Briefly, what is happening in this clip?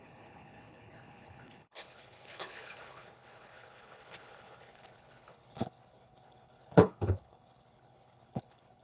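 Kitchen clinks and knocks of bowls against a stainless steel bowl and a pot.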